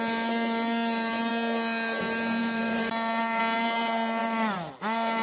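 Electric stick blender running steadily with a motor hum, whipping a powdered cream mix with cold milk in a plastic bowl. Near the end the motor winds down in pitch and then starts up again.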